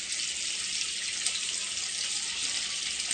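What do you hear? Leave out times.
Steady fizzing hiss from the seasoned, beer-laced boil liquid in the stockpot.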